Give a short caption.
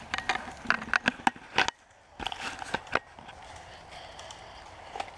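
Irregular crackles, scrapes and knocks of someone moving through dry leaf litter against a tree, in two bunches.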